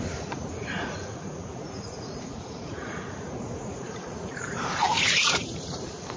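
Soft water sloshing and dripping, then a short, loud splash about four and a half seconds in: a big common carp being let go back into the river and kicking away.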